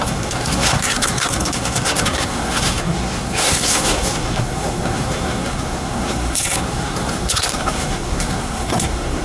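Close handling noise of a rubber balloon being stretched over a small RC receiver and tied shut: scattered faint clicks and rubbing rustles, with a few short, louder swishes.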